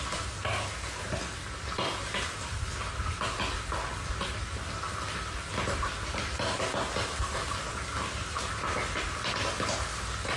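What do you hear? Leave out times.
Kitchen clatter: utensils, pots and dishes knocking again and again at an uneven pace, over a steady hiss.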